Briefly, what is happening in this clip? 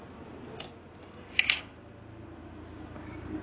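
A small cardboard product box being cut open and handled: a couple of sharp clicks early.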